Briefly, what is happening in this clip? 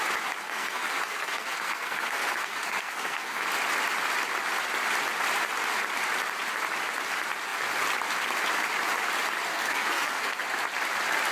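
Large concert-hall audience applauding, a dense, steady wash of clapping.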